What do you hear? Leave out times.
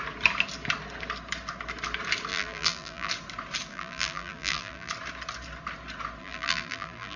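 Hard plastic parts of a clockwork toy car clicking and clattering as they are handled and pried apart: a steady run of small, irregular clicks.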